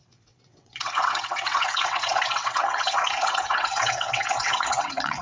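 Sink tap turned on about half a second in, water running steadily into a bathroom sink, easing off near the end.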